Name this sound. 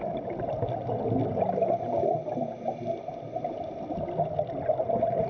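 scuba bubbles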